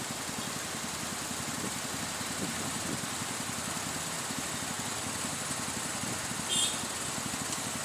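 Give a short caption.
Steady rumble of a bus engine and road and traffic noise, heard from inside a moving city bus.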